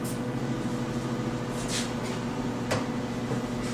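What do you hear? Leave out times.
Steady electrical hum, with a scattering of metal clanks and knocks from the sheet-metal storage bins for glaze powders being handled and tipped open.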